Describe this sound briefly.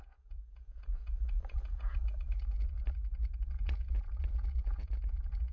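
Wind rumbling on the microphone of a handlebar-mounted camera on a moving bicycle, with scattered knocks and rattles from the bike over rough ground.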